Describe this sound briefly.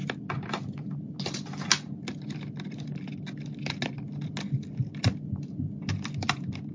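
End-cutting nippers snipping small plastic packaging ties and tabs: a scatter of sharp clicks and snaps with some plastic and cardboard rustling, over a steady low hum.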